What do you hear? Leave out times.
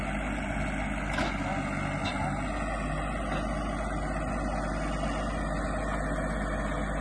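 Compact tractor engine running steadily as it tows a grass seeder across bare soil, with a few light clicks from the machinery.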